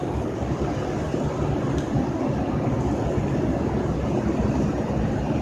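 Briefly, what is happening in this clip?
Steady rumble of city street traffic mixed with wind on the microphone, with no distinct events.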